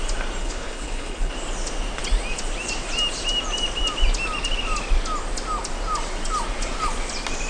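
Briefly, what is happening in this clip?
Rainforest ambience.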